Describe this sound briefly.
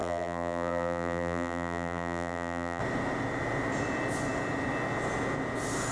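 New York City subway train of R62-series cars rumbling into the station and braking to a stop.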